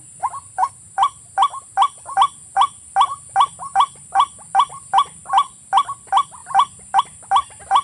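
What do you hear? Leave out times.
Watercock (kora) calls.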